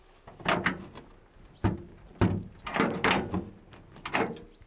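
Sheet-metal cab door of a Kirovets K-700A tractor being worked by its handle: a series of about half a dozen sharp metallic clunks and rattles, irregularly spaced, as the door is yanked.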